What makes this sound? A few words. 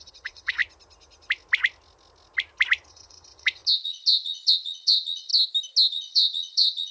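quail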